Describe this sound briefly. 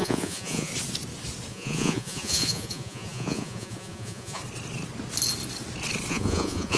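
Tabby cat purring while being stroked, a faint low rumble that swells and fades with each breath.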